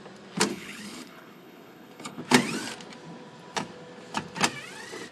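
Cordless driver with a 5.5 mm socket whirring in three short bursts, its motor whine rising in pitch each time it spins up, as it backs out the screws holding the factory door speaker. A few light clicks come between the bursts.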